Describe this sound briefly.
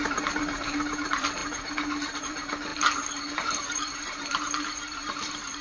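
Musique concrète noise piece made of modified recordings of found instruments.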